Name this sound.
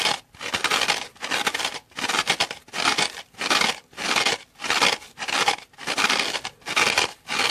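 sponge scratching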